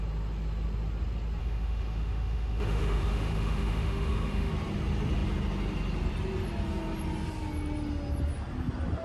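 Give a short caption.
Bus engine running with road noise.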